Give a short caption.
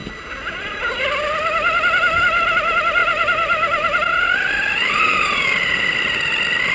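Radio-controlled car's motor whining, its pitch rising and falling as the car speeds up and slows down.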